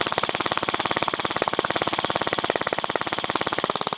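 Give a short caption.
KWA M4 RIS airsoft electric gun firing full auto, a rapid even stream of shots, with .25 g BBs striking the nylon barrel sock over the muzzle.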